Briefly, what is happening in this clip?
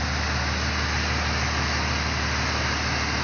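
Pressure washer's engine running steadily with a low hum, under the hiss of the high-pressure spray striking house siding.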